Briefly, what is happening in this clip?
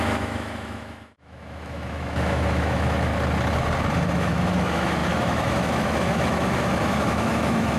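Heavy diesel truck engine running steadily under load as the prime mover tows a house on a trailer up a slope.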